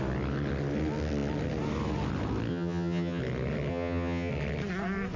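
Motocross dirt bike engines running under load, a loud, steady drone from several machines.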